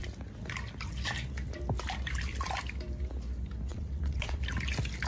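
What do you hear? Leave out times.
Water splashing and dripping in a steel basin as hands scoop it over a newborn monkey being bathed, in short irregular bursts, with a low steady hum underneath.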